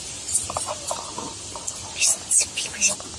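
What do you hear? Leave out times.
Soft scraping and clicking as a plastic cup and a tin can are worked against wooden boards, with hushed, whispered voices in between.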